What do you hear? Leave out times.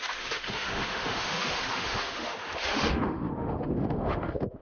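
A person plunging into lake water: a rush of loud splashing builds up.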